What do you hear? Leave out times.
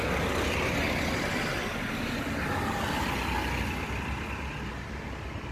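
A road vehicle passing: a steady low rumble.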